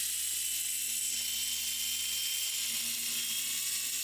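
Internal high-RPM gyro flywheel of a JXD mini electric RC racing motorbike spinning: a loud, steady high-pitched whine over a low hum, the flywheel running to keep the stationary bike balanced upright.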